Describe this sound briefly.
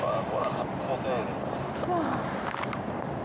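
Wordless whoops and calls from people in a hot-air balloon basket as a skydiver drops away, with a few sharp knocks over a steady background hiss.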